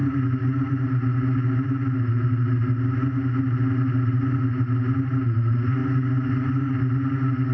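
Electric motors and propellers of an Invertix 3D quadcopter buzzing steadily in flight, heard from a camera strapped to its frame. The pitch dips and rises a little a few times.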